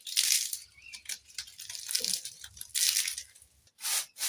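Dry kindling crunching and rustling as a wood cooking fire on an earthen hearth is fed by hand, in a series of short rustles.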